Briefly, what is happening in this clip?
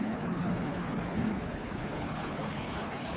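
Heavy rain pouring down, a dense, steady hiss that does not let up.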